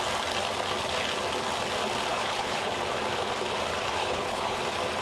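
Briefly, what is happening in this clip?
Steady rushing of water draining through two roof drain outlets and down their pipes on a drainage test rig, with a steady machine hum underneath. The larger DN 100 gravity outlet draws air in with the water, while the DN 50 siphonic outlet runs full with water only.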